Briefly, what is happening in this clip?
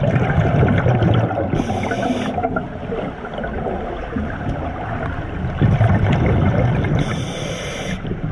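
Scuba diver breathing through a regulator underwater.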